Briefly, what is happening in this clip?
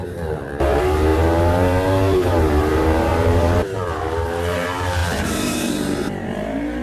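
Kawasaki Ninja 400 parallel-twin engine through an aftermarket stainless full exhaust system, revving and accelerating hard.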